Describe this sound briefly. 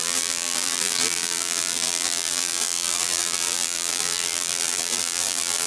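High-pressure washer jet hissing steadily as it sprays water and mud off a muddy dirt bike.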